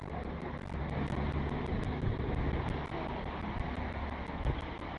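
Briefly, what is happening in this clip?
Wind buffeting the microphone: a steady rushing noise.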